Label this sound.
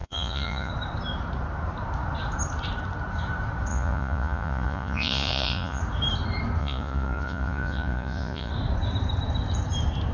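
songbird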